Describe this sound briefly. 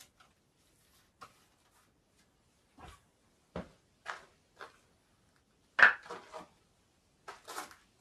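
Wooden formwork boards being handled and laid down: scattered knocks, clatters and scraping of wood on wood.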